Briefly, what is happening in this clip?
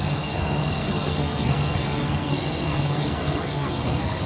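Crickets chirping in a high, steady pulsing trill that never stops, over a low steady rumble.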